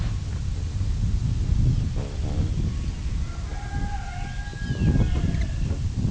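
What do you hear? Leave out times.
Fowl calling.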